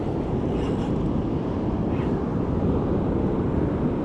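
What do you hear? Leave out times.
Steady wind noise on the microphone, heaviest in the low end, over waves breaking in the surf.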